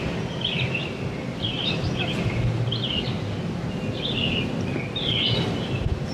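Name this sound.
bird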